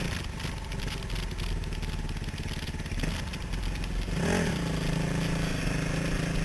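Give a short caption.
A 2003 Honda CRF450R's single-cylinder four-stroke engine running on a trail ride, its pitch rising and falling with the throttle, over the rattle of the bike on rough ground.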